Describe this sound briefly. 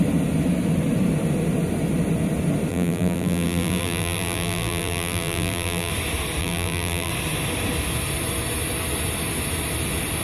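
Steady engine and machinery noise of an aircraft flight line, with a constant hiss.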